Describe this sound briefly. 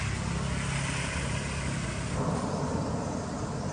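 Road traffic: vehicles driving past one after another, engine hum and tyre noise rising and falling with each pass.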